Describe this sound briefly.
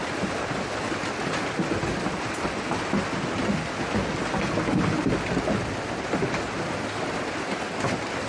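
Steady rain-like hiss.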